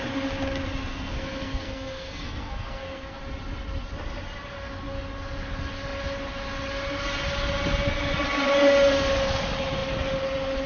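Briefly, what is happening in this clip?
UDI 022 Tylosaurus RC speedboat's brushless electric motor whining steadily at full throttle, with the hiss of spray off the hull.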